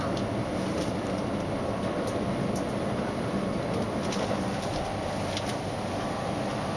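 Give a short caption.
Keihan limited express electric train running on the line, heard from the driver's cab. A steady rumble of wheels on rail, with occasional light clicks over the track.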